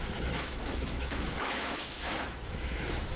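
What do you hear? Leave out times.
Props being handled on a stage floor.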